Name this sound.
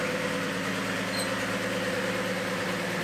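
car engine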